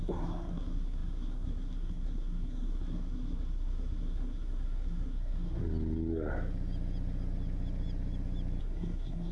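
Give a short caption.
A steady low hum.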